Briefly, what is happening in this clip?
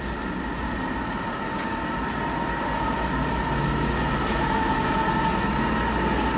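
Resort tram passing close by on its guideway.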